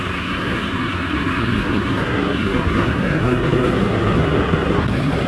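Busy street ambience: steady traffic noise with voices in the background.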